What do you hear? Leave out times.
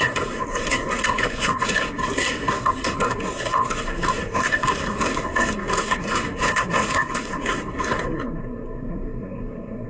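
A utensil rapidly beating a wet yogurt, oil and egg batter in a bowl, with quick repeated clinks and scrapes against the bowl's side.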